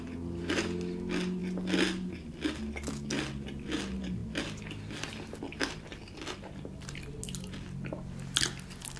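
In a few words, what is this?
chewing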